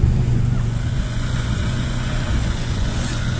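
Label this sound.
vehicle engine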